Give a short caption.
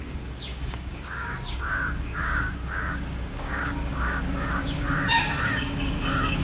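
Crows cawing.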